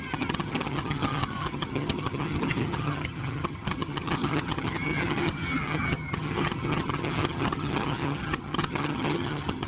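Aerial fireworks display: a dense, continuous run of bangs and crackling as many shells burst overhead. Two high, falling calls cut through, one at the very start and one about five seconds in.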